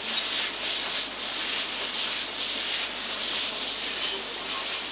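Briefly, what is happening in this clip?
Half-size replica of the K-1 Garratt steam locomotive working past on 15-inch gauge track: a steady rushing hiss of steam exhaust with a fast flutter.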